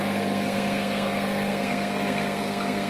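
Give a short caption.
Steady hum of an aquarium air pump, with the hiss and fizz of fine air bubbles rising through the tank water.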